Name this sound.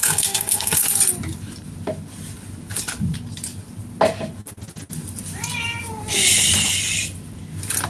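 pet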